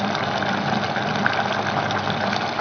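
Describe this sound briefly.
Pot of chicken apritada simmering on the stove: a steady hiss.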